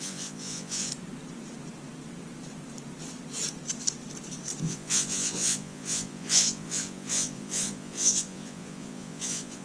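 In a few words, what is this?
manicure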